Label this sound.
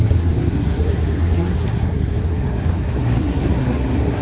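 truck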